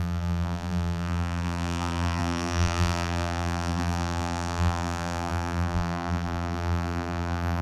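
Steady low rumble of a motor vehicle engine, with a swell of passing traffic about two and a half seconds in and a few dull thumps.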